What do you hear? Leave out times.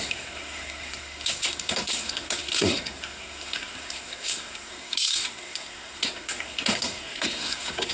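Hand ratchet clicking in irregular runs with short pauses as the front brake bracket bolts are tightened.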